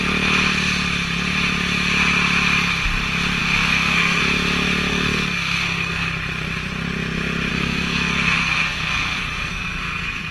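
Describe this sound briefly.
Dirt bike engine running under the rider.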